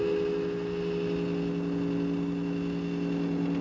Different perspectives IV - Torre D'Arese, Italy - life in the village - IV A closing perspective
Gate of the cemetery slowly opened and closed by me. Nobody. no animals. none of all the previous perspectives.